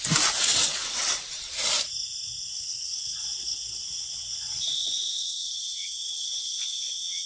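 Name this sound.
insects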